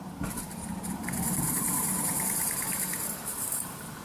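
Whey protein powder tipped from a plastic scoop into a ceramic bowl: a faint, dry rustling hiss with light rapid ticks, starting about a second in and stopping just before the end.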